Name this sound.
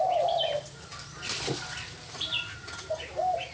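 dove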